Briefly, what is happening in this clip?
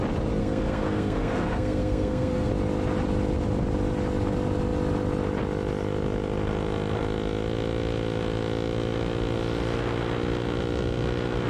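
Bajaj Pulsar NS single-cylinder engine with a very loud exhaust, running steadily at road speed under the rider.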